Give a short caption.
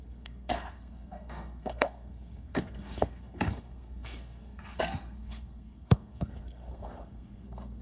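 Scattered clicks, knocks and scrapes of a dishwasher's metal lower access panel and its screws being handled as the panel comes off.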